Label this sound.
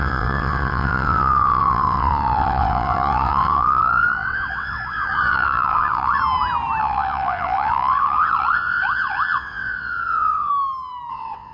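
siren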